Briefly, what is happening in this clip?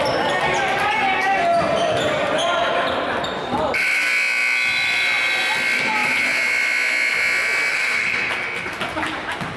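Basketball game in a large gym: players and spectators calling out, with the ball bouncing on the hardwood.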